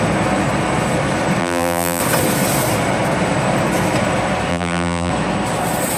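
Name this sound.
screen printing machine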